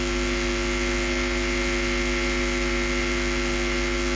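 Steady electrical mains hum, several unchanging tones over a constant hiss.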